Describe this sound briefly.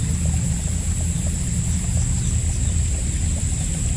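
A steady, high-pitched chirring of insects over a low, steady rumble.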